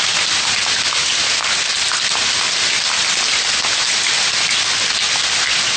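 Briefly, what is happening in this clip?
Steady rain falling, an even hiss of drops with many scattered close drops ticking through it.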